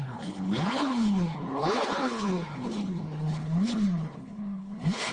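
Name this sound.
car exhaust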